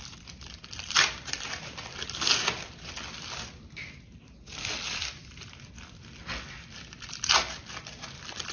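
Plastic cheese-slice wrappers crinkling in about five short bouts as processed cheese slices are unwrapped.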